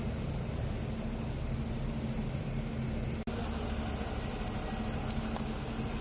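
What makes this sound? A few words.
bus engine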